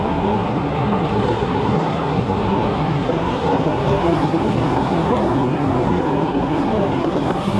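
Steady rush of ocean surf washing onto the shore, with some wind on the microphone.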